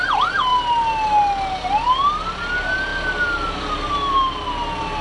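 Emergency vehicle siren: a fast yelp of quick rising-and-falling whoops changes about half a second in to a slow wail, which rises for about a second and then falls away slowly.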